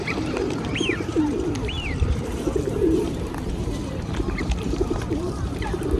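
Pigeons cooing over and over in low, rolling phrases, with a few short chirps from small birds above them.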